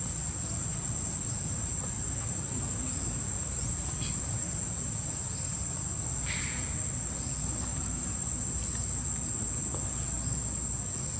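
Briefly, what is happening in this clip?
Insects droning steadily in one unbroken high-pitched tone, over a low rumble, with a few faint clicks and short chirps.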